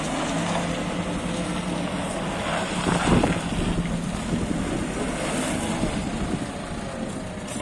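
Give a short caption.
Diesel engine of a JCB 540-170 telehandler (110 hp JCB engine) running steadily, its pitch rising and falling at times, with a few knocks.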